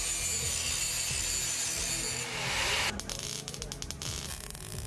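Welding on a steel frame: a steady harsh hiss for about three seconds, then a stretch of irregular sputtering crackle, settling into a steadier hiss near the end.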